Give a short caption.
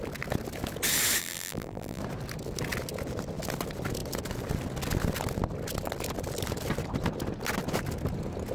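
Scattered knocks and clicks of a large cardboard box being carried and set down on the floor.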